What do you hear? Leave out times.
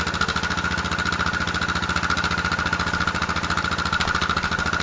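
A motor vehicle's engine running steadily.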